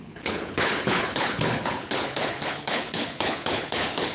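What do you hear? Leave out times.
A wooden mallet hammering along a fold in a galvanized steel sheet, bending it over a steel edge: fast runs of sharp strikes with the sheet ringing and wobbling, broken by a few short pauses.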